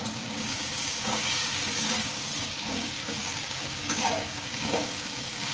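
Snake gourd and potato pieces sizzling in hot oil in a kadai, with a steady hiss. In the second half a metal ladle scrapes and stirs them against the pan a few times.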